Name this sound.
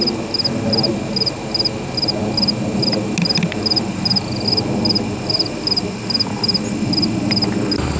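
cricket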